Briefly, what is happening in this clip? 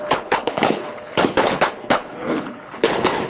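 Para P14 pistol fired rapidly, dozens of sharp shots, many in quick pairs, with a couple of short pauses between strings.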